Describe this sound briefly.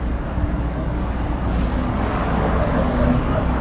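City street traffic: a steady low engine hum from motor vehicles.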